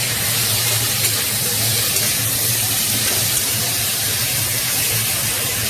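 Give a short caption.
Potato slices frying in hot oil in a kadai: a steady sizzle, with a few light clicks and scrapes of a metal spatula stirring them.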